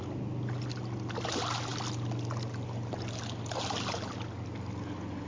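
Dusky flathead thrashing at the water's surface beside a boat while hooked, making two short splashes about a second and a half apart and a second and a half apart again near four seconds in, over a steady low hum.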